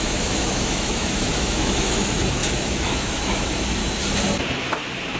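Automatic motor assembly line running: a steady machine hum and hiss with a few sharp clicks from its actuators. About four seconds in, the noise drops and turns thinner.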